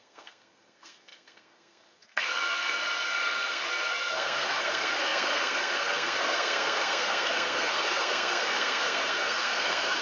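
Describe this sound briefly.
Bernardo BF 30 G milling machine running.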